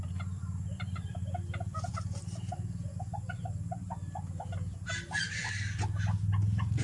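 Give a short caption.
Serama bantam chickens clucking in a series of short calls.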